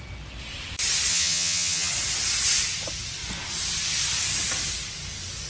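A steady hiss that starts suddenly about half a second in and eases off near the end, over a low rumble.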